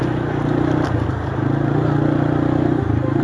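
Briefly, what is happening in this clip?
ATV engine running under throttle, heard from on board the moving quad, its pitch rising and falling with the throttle.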